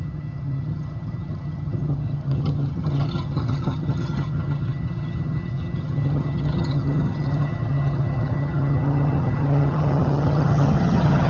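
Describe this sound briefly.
Metra push-pull commuter train passing close by. The bilevel coaches roll over the rails.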